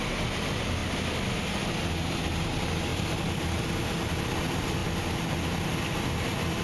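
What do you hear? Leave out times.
Lexion 595R combine running while harvesting corn, heard from inside its cab: a steady engine and machinery drone with a low hum.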